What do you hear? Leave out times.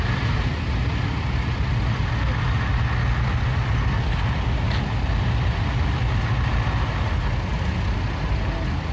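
Scania articulated lorry's diesel engine running with a steady low rumble as the truck pulls slowly across grass.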